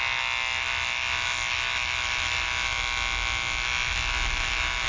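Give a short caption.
Small electric pet clipper buzzing steadily as it trims the fur between a dog's paw pads.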